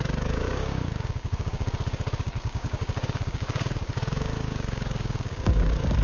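Motorcycle engine running at a steady idle just after being started, its firing beat even. Near the end the sound grows suddenly louder and lower.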